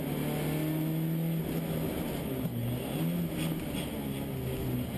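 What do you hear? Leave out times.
Opel Astra F GSi 16V's four-cylinder 16-valve engine, heard from inside the cabin, driven hard.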